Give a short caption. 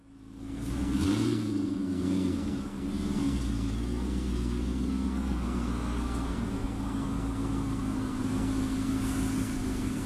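Audi R8 V8 running through an Fi Exhaust valved catback system: a steady idle with a few short throttle blips.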